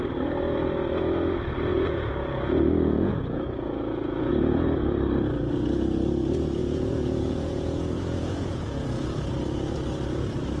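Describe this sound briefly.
Dirt bike engine running steadily under way, its pitch rising and falling with the throttle.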